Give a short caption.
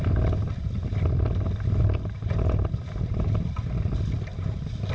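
Wind buffeting the microphone as a steady low rumble, with water rushing and splashing along the hulls of a Prindle 16 catamaran under sail.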